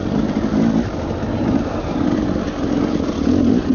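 Off-road dirt bike engine running hard over rocky trail, revving up and down repeatedly as the throttle is worked.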